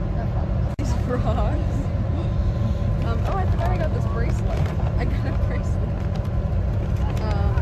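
Steady low rumble of a moving bus heard from inside the cabin, with voices talking in the background. The sound cuts out for an instant about half a second in.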